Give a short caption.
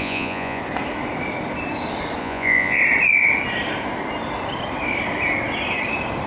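Dawn chorus: many garden birds chirping and singing.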